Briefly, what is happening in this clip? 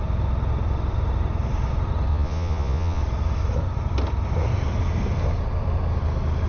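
Motorcycle riding along, heard from a camera mounted on the bike: the engine running under a steady, loud low rumble of wind on the microphone.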